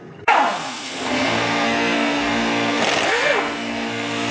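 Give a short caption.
A pneumatic impact wrench on a car's lug bolts.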